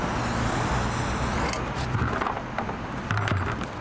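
A firecracker fuse hisses briefly after being lit, then come handling knocks and scrapes and a muffled low thump about three and a half seconds in as the firecracker is shut inside a bin wrapped in sound-absorbing foam. A steady background rumble runs throughout.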